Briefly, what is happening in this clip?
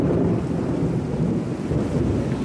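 Heavy rain falling steadily.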